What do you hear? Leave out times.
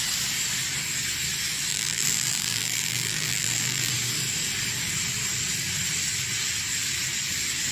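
LPG gas welding torch flame burning steadily with a hiss and a low rumble, melting aluminium filler rod into a cracked engine casting.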